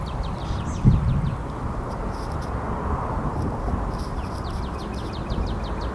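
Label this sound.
bird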